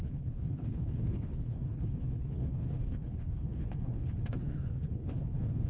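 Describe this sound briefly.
Steady low rumble of road and wind noise inside a moving car.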